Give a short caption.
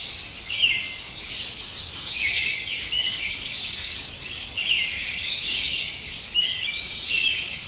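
Woodland birds chirping and singing over buzzing insects.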